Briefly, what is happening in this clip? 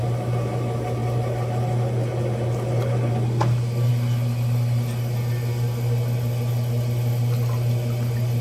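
Electric potter's wheel running with a steady low motor hum as wet clay is thrown into a cup.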